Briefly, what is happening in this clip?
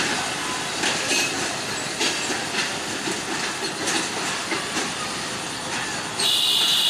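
Betna Express passenger coaches rolling past and drawing away, wheels clicking over the rail joints with short high wheel squeals now and then, the sound growing fainter.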